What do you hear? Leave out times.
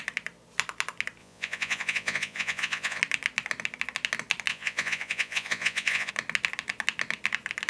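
Fast, continuous typing on a Tiger80 Lite mechanical keyboard fitted with hand-lubed Akko Cream Yellow V3 Pro linear switches.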